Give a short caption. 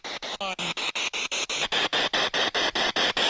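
Spirit-box radio scanner sweeping through stations.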